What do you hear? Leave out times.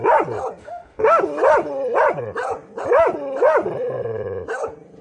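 A six-month-old Taiwan dog (Formosan mountain dog) barking at a stranger in single barks, about ten in all, as an alert and guarding bark. Between the barks it holds a steady growl.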